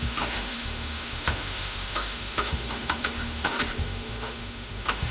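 Diced potatoes, onions and bell peppers sizzling on a Blackstone steel griddle top, with bacon frying beside them, while two metal spatulas mix them, giving irregular sharp clicks and scrapes against the steel.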